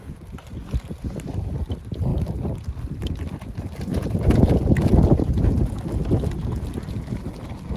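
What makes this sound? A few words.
wind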